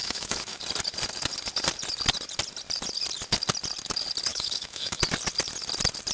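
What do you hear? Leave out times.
Sounds of a person moving about and handling things at a table, played back sped up about twenty times: a fast, dense patter of clicks over a steady high whine.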